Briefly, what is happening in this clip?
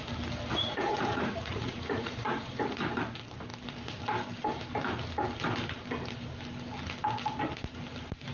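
Chopped onions sizzling in hot oil in a nonstick pan as they fry toward golden, with a wooden spatula scraping and knocking against the pan as it stirs them.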